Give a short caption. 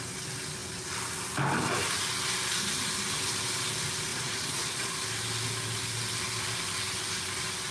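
Food sizzling in a pan on a gas stove.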